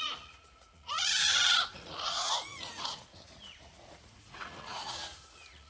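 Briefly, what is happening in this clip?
Japanese macaques calling: four high-pitched, wavering screeching calls.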